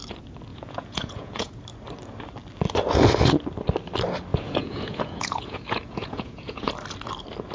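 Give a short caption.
Close-miked eating sounds of a person biting and chewing naan bread dipped in curry, with many small wet mouth clicks.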